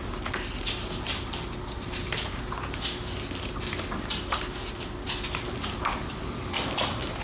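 Pages of a large hardcover book being turned and handled: soft paper rustles and light taps at irregular intervals, over faint room tone.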